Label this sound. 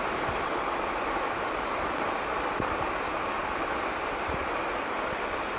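background noise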